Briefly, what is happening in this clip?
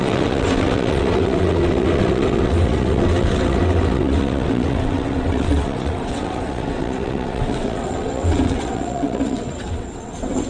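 A 2011 Orion VII city bus under way on its Cummins Westport ISL G natural-gas engine and Allison B400R automatic transmission.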